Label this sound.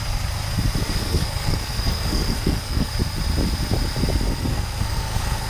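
car engine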